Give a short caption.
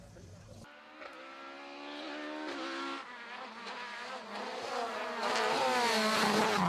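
Rally car engines revving hard through corners, one car after another, the pitch climbing and dropping sharply as the drivers lift, brake and change gear. Among them is a Mk2 Ford Escort.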